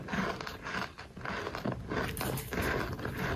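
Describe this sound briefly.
Crunchy chewing of a crisp, sugar-coated almond cookie, coming in a few bouts with short pauses between.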